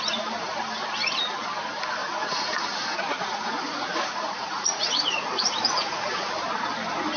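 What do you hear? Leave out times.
European goldfinch twittering: short, high chirps in several quick bursts.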